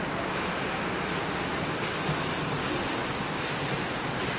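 Steady rain falling, heard as an even hiss with no break.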